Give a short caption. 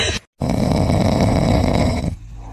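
A sleeping tabby cat snoring loudly.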